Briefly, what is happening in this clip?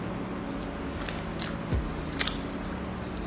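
A person chewing crispy fried food with the mouth, with a few sharp crunches spaced out over a steady low hum.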